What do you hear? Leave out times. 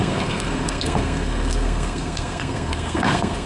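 Silicone basting brush dabbing and stroking masala marinade onto a whole fish in a steel bowl: faint, irregular clicks and soft wet taps.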